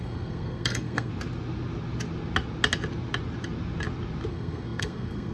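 Irregular light clicks and ticks of a screwdriver working small screws tight into a robot's metal chassis plate and bracket, metal tapping on metal, about a dozen clicks spread unevenly.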